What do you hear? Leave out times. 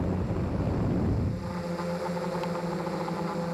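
S-500 quadcopter's motors and propellers running steadily, heard close from the camera on board, their pitch shifting a few times.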